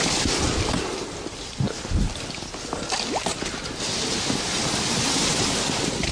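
Scattered knocks and light water drips and splashes around a small boat over a faint outdoor hiss, with one sharp knock about half a second in and a few more near the middle.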